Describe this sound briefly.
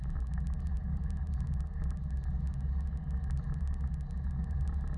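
Steady low rumble of a Taga 2.0 cargo bike rolling along a path, picked up by a camera mounted on the bike's front, with wind on the microphone.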